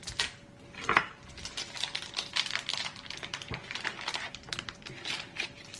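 Plastic sausage packet being torn open and crinkled by hand, a quick run of crackles and rustles with one sharp click about a second in.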